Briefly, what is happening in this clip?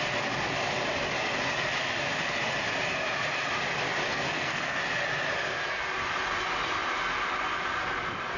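ÖBB Taurus class 1116 electric locomotive hauling a freight train of hopper wagons, approaching and passing.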